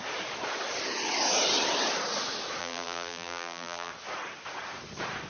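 Rushing hiss of a sandboard sliding fast over loose volcanic gravel, swelling loudest about one and a half seconds in, then breaking into uneven scraping pulses, with wind buffeting the microphone.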